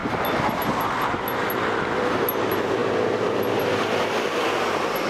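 Road traffic passing close by, a steady noise of motor vehicles, with one vehicle's engine hum standing out through the middle.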